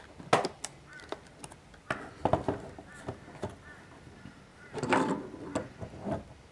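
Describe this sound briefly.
Plastic instrument-cluster housing knocking and clattering against a wooden tabletop as it is handled, turned over and set down, in a handful of separate knocks and scrapes.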